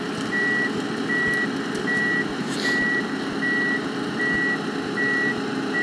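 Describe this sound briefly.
Ponsse Elephant King forwarder's diesel engine running as the machine moves.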